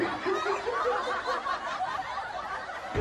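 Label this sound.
laughter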